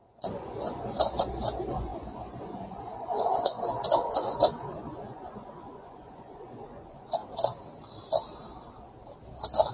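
Megaminx puzzle being turned fast by hand: quick runs of plastic clicking and clacking as its faces are twisted, coming in four spurts with short pauses between.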